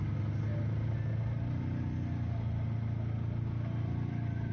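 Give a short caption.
Side-by-side UTV engine running steadily at low speed while driving through flooded, muddy trail.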